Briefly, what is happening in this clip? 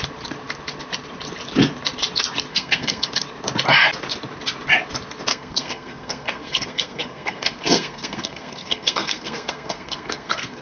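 Close-up eating sounds of dumplings: wet chewing and lip-smacking with light clicks of chopsticks on the plate, heard as many short, irregular smacks and clicks, a few louder than the rest.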